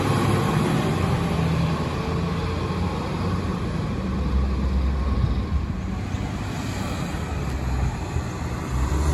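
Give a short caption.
Rear-loader garbage truck running its compactor.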